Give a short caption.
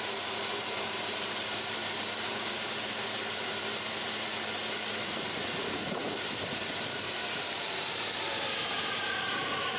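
FOD Bydgoszcz double-sided parquet tenoner running with no wood fed: its electric motors and spinning cutter heads make a steady hum and whine over a rushing hiss.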